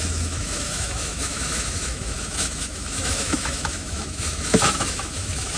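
A plastic takeout bag rustling and crinkling as it is handled, with a few light clicks.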